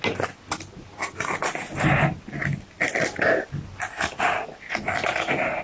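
Knitting yarn being pulled through the notches of a cardboard cutout while the cardboard is handled: faint, irregular scratching, rustling and small clicks.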